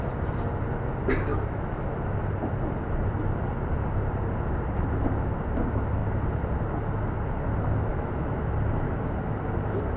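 Cabin noise of a LiAZ 6213.22 articulated diesel city bus under way: a steady low engine and road rumble. A single sharp click sounds about one and a half seconds in.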